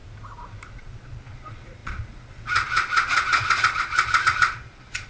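Airsoft rifle firing a full-auto burst: a rapid string of shots, about eight a second for about two seconds, over the whine of the gun's motor, followed by one more single shot near the end.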